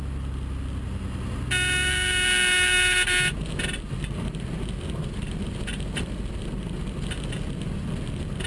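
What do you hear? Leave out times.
Cessna L-19 Bird Dog's six-cylinder Continental O-470 engine and propeller running at low approach power, heard from the cockpit, its pitch shifting as the throttle is worked.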